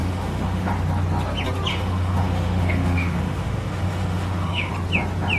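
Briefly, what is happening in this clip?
Domestic chickens clucking, with short high chirps scattered through, over a low steady hum.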